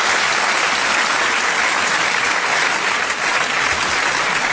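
Theatre audience applauding at the close of a stand-up comedy routine, a dense steady clapping that swells in just before and holds level throughout.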